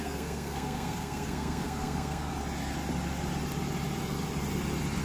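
Diesel engine of a Hyundai wheeled excavator running steadily as the machine drives away.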